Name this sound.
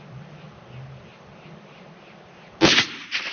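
rifle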